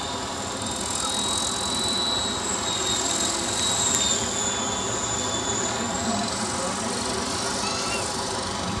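Ikarus Eco 8 electric RC helicopter in flight, its motor and rotor head giving a steady high-pitched whine that drifts slightly up and down in pitch as it manoeuvres.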